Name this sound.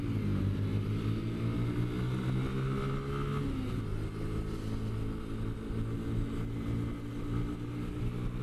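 motorcycle engine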